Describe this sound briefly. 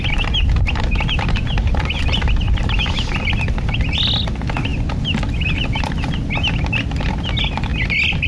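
A flock of chicks peeping, many short high calls overlapping without pause.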